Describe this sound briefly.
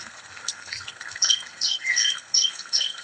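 Slurping broth off a spoon.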